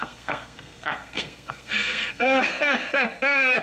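A man laughing. Soft chuckles die away over the first second or so, then two louder, drawn-out peals of laughter come in the second half.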